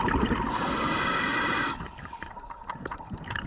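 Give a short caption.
Scuba diver breathing through a regulator underwater: about four breaths, each a short hiss on the inhale and a longer burst of bubbling on the exhale.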